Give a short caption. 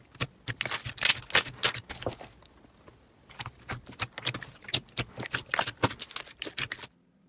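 Hands squeezing and pressing crunchy slime, some of it packed with foam beads, giving dense crackling and popping clicks.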